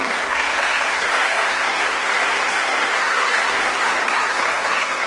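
Studio audience applauding steadily as the talk-show host takes his seat.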